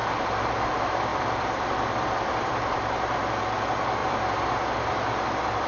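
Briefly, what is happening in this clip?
Diesel engine of a KTR001 'Tango Explorer' railcar idling steadily, an even hum with no change in pitch.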